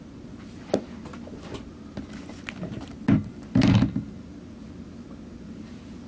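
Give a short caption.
Handling noises close to the microphone.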